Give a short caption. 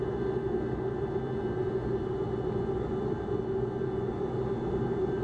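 Tupolev Tu-154B's three rear-mounted Kuznetsov NK-8-2U turbofan engines running steadily as the airliner taxis. The engines make a constant hum with a steady droning tone, heard inside the passenger cabin.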